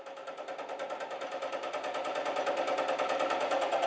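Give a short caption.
Bench milling machine running, its face mill cutting across the top of a metal tool-holder block: a steady, buzzing machining sound.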